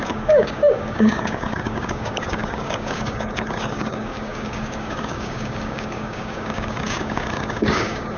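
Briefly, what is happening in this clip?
Shih Tzu puppy chewing and worrying a small toy on a blanket: a continuous run of soft rustling, scratching and small clicks.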